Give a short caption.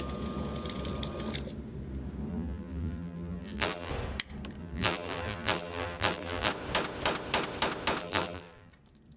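Smith & Wesson M&P9 2.0 9mm pistol fired in rapid succession.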